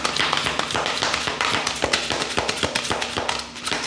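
A deck of tarot cards being shuffled by hand: rapid, irregular taps and flicks of the cards against one another, thinning out a little near the end.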